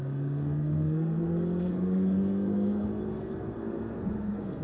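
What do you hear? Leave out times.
Vehicle engine accelerating.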